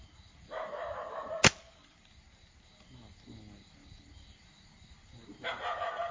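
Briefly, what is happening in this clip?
Sharp snaps of a slingshot being shot at a bird in a tree.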